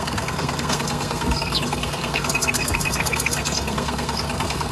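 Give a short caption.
Tractor engine running steadily with a knocking idle beat.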